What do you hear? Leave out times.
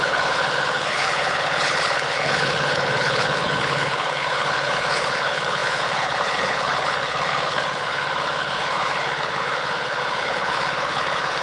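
Old Fiat 640 tractor's four-cylinder diesel engine running steadily under load while hauling a heavily loaded sugarcane trolley, its pitch wavering slightly.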